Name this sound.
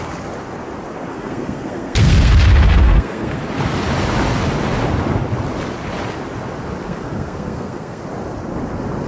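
naval gun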